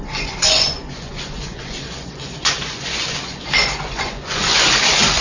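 Kitchen things being handled off to one side: a few sharp knocks and clinks, the loudest about half a second in and others near three and four seconds, then a steady noisy rustle that builds toward the end.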